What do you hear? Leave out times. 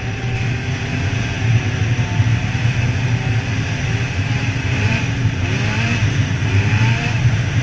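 Snowmobile engine running at speed, its pitch wavering up and down as the throttle and load change, over a steady hiss.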